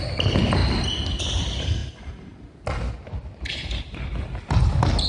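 Futsal ball bouncing and being kicked on a hardwood gym floor during play: several separate thuds.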